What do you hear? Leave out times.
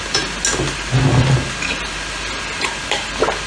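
Eating sounds close to the microphone.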